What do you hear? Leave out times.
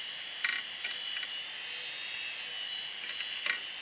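Damaged Quantum hard drive, lid off, spinning up with a rising whine that settles into a steady high-pitched whine.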